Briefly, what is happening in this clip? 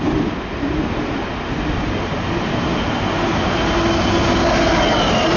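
A train of passenger coaches passing at speed close by, its wheels rumbling and clattering on the rails.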